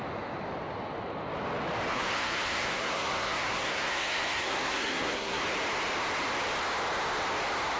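Alenia Aermacchi M-346 jet trainer's twin turbofans at takeoff power during the takeoff roll: a loud jet roar that swells about two seconds in and then holds steady.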